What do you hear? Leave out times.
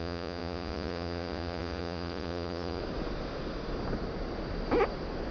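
Waterfall's falling water rushing in a steady, even roar that does not change.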